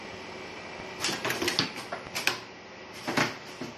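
Pneumatic actuators of an automatic wire cutting machine stroking: several quick clusters of sharp clacks with short bursts of air, over a steady machine hum.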